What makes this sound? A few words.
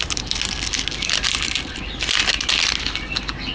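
chicken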